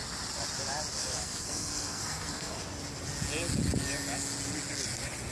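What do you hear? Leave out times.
Steady wind noise on the microphone in open air, with faint murmured voices and a few soft handling bumps.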